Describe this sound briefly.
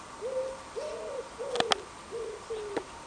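A pigeon cooing outdoors: a run of soft, low, repeated coos in rhythmic phrases.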